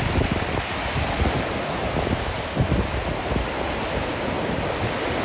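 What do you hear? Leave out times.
Small surf waves breaking and washing onto a sandy beach, with wind gusting on the microphone in low, uneven buffets.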